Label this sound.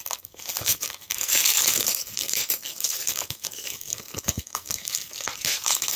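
plastic wrapping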